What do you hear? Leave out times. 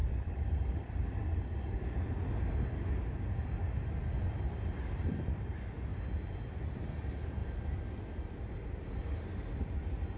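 Boeing 737-800's CFM56-7B turbofan engines at takeoff thrust.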